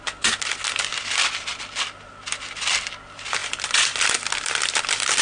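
Small plastic zip-lock bags of sequins crinkling and rustling as they are handled, in a run of irregular crackles that grows busier past the middle.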